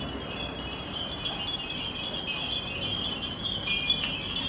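Many Japanese furin wind chimes ringing together in the breeze, a continuous overlapping high tinkling.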